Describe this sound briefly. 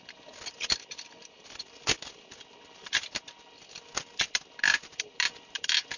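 Scattered clicks, knocks and clatter of hand work: bar clamps being tightened on a glued-up slab panel.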